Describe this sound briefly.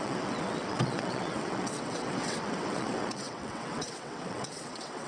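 Steady rush of a mountain river running over rocks, with a few sharp knocks.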